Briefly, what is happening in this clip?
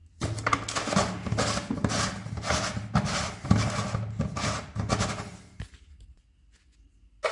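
Hand handling a plastic jar of dry, crunchy snack pieces: a few sharp clicks.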